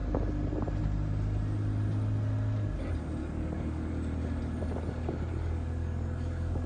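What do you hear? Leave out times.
Alexander Dennis Enviro200 single-deck bus heard from inside the saloon while under way.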